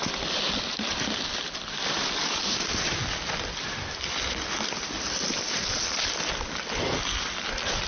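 Dry fallen leaves crackling and rustling as they are crushed on the forest floor, a continuous crunch full of small irregular clicks.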